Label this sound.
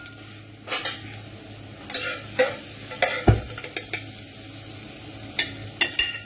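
spoon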